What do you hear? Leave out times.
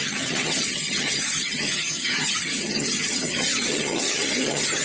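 Power loom converted to rapier weaving, running steadily while it weaves: a loud, continuous mechanical noise with a fast, even beat.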